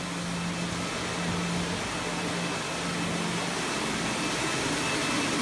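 Walk-behind automatic floor scrubber running: a steady motor and suction-fan hum with a broad rushing noise, slowly getting louder as the machine comes closer.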